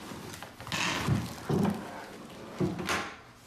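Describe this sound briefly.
Cardboard box being handled and opened on a wooden desk: scattered knocks and taps of the box against the desktop, a screwdriver scraping at the taped top, and bouts of rustling cardboard and plastic packaging as the bagged speakers are pulled out.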